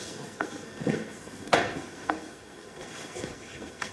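Movement noises of people walking about and handling papers: shuffling and rustling with a few scattered soft knocks, the sharpest just under two seconds in.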